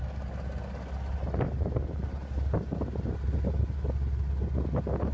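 Small open motorboat's engine running steadily at speed, with irregular sharp bursts of wind and splashing over choppy water from about one and a half seconds in.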